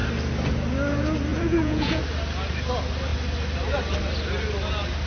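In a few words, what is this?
crying man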